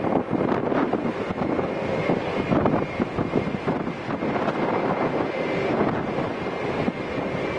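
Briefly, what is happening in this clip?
Airbus A319 jet airliner arriving to land, a steady jet rush with a thin high whine held throughout.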